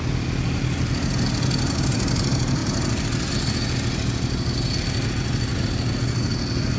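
Kawasaki Ninja H2's supercharged inline-four engine running steadily at low revs as the bike rolls slowly, with no revving.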